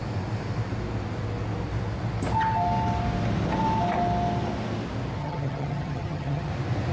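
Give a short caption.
MTR M-Train heard from inside the car, running through a tunnel with a steady rumble of wheels and traction motors.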